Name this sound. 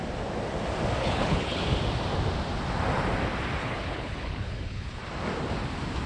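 ocean surf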